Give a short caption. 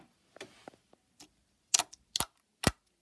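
Glossy slime being pressed and poked with fingers, giving an irregular run of sharp clicks and pops as trapped air bursts out, with some softer squishing in between.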